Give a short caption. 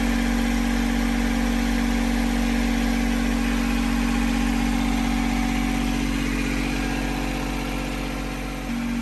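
A boat's small auxiliary engine running steadily at idle in its deck hatch.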